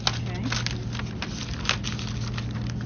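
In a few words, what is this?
paper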